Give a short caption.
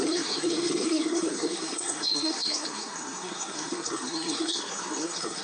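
Meadow bunting singing.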